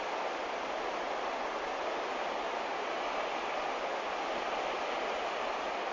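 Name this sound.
river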